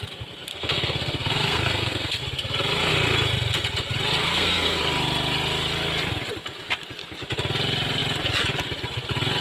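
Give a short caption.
TVS motorcycle engine running as the bike is ridden slowly over a muddy track.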